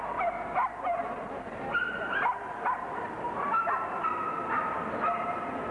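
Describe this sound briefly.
Several Samoyed dogs yipping and whining, a string of short high cries with a few longer held whines among them.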